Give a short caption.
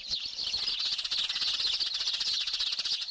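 Sparrows chirping in a dense, unbroken chatter of short high calls, a lure call for drawing a flock of sparrows in.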